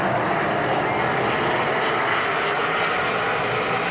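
Pack of super late model race cars' V8 engines running together in one loud, steady drone as the field circles the oval.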